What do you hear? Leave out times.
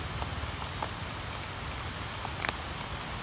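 Steady rain falling on open water and the leaves of trees: an even hiss with scattered sharper drip ticks.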